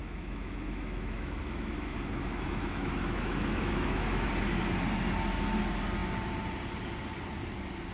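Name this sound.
train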